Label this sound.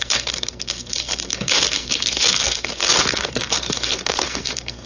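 card pack wrapper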